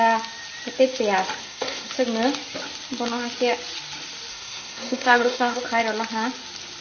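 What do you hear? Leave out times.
Sliced onions and green chillies sizzling in hot oil in a non-stick kadai.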